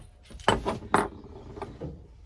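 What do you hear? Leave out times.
Ratchet socket wrench clicking in short irregular runs as it unscrews the transit bolts from the back of a washing machine.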